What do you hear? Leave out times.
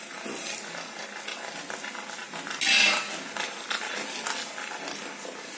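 Wooden spatula stirring chicken pieces through thick masala gravy in a non-stick kadhai.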